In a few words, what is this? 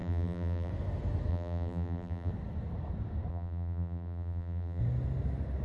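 ambient rumble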